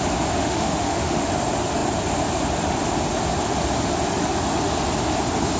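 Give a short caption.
The Athabasca River's water rushing over Athabasca Falls.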